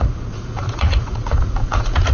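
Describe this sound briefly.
Typing on a computer keyboard.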